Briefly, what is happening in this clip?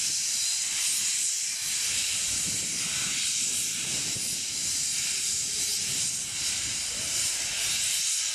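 Steam locomotive moving slowly with its coaches, steam hissing steadily from the open cylinder drain cocks, with a low uneven rumble from the engine and wheels underneath.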